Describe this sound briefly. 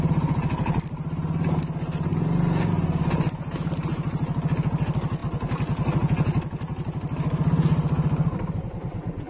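Motorcycle engine running hard.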